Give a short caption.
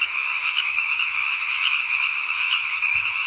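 Dense night chorus of frogs calling, many overlapping trills merging into a steady, unbroken din.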